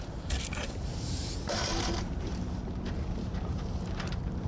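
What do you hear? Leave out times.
Hands working loose garden soil around a replanted daylily clump.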